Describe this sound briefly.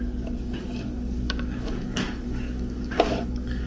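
Scattered light clicks and knocks of a knife and cutting board being handled on a kitchen counter.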